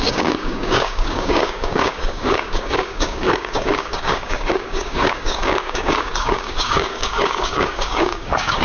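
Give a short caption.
Close-miked chewing of freezer frost: a continuous run of crisp crunches and crackles as the packed ice breaks between the teeth.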